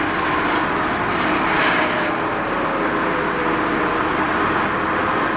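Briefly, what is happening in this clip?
Mitsubishi Fuso Rosa minibus running, its four-cylinder turbodiesel and road noise heard from inside the cabin.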